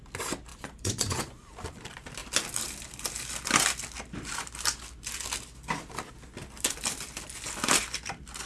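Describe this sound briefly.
Trading cards and foil card-pack wrappers being handled: crinkling and tearing of wrappers and cards clicking as they are sorted, in many short, irregular crackles.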